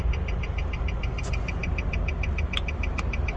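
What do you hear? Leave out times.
Car engine idling at a standstill, heard as a steady low hum inside the cabin.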